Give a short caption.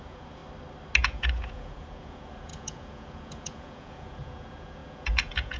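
Computer keyboard keystrokes and mouse clicks in short bunches.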